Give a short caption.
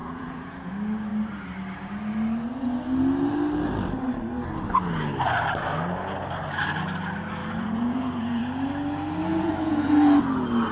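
Drift cars sliding around a tarmac track: engines revving up and falling back again and again as the drivers work the throttle, with tyres squealing and skidding through the slides.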